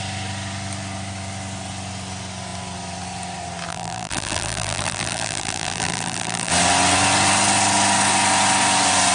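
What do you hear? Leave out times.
Engine of a tracked farm cart running steadily.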